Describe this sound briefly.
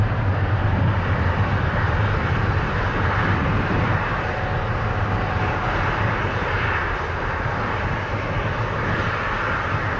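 Boeing 777 twin jet engines running at takeoff thrust, a steady roar through the takeoff roll and lift-off on a wet runway.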